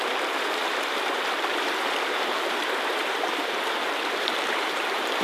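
Shallow stream rushing steadily over rocks, a constant water noise.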